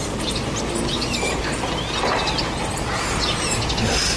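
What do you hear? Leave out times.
Small birds chirping and calling over and over in the trees, with a few louder calls now and then, over a steady low outdoor rumble.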